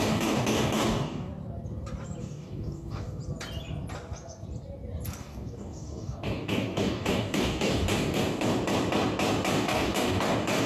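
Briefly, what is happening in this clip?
Hammer strikes on a metal security grille door being fitted.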